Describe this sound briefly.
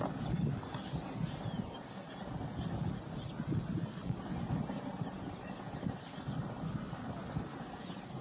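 Steady high-pitched insect buzz from an outdoor insect chorus.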